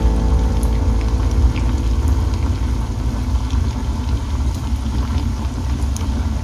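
Chicken-and-potato cutlets frying in hot oil, a steady sizzle with small crackles and pops.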